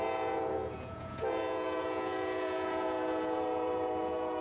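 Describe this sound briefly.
A diesel freight locomotive approaches, sounding its chime air horn in the grade-crossing pattern: long, long, short, long.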